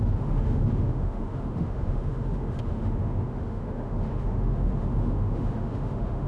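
Steady low rumble of a car on the move, heard from inside the cabin: engine and tyre noise with no sudden events.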